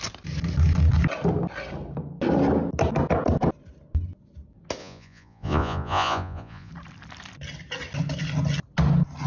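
Kitchen prep sounds: a knife cutting through onion and lemon and knocking on a wooden cutting board, with scraping and crunching of cut vegetables. They come in short bursts that start and stop abruptly, with a brief quiet break about three and a half seconds in.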